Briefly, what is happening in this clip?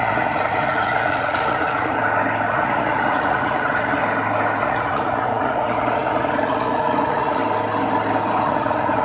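Skyroad combine harvester running steadily while its unloading auger discharges threshed rice grain onto a heap.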